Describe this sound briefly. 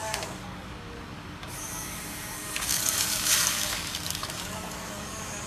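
Huina 1550 RC excavator's small electric motors whining steadily as the arm and bucket move.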